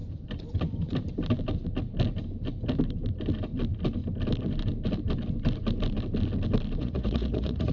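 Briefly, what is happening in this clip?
Bobsleigh runners rattling and scraping on the ice as the sled gathers speed down the track: a dense clatter of sharp knocks over a low rumble, with a rushing hiss growing louder through the run.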